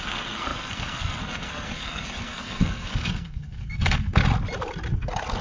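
Hand ice auger drilling into lake ice: a steady grinding scrape of the blades cutting, which breaks into uneven, separate spells about three seconds in.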